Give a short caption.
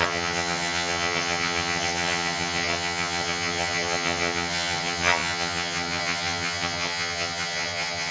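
Woodfast three-phase bandsaw running.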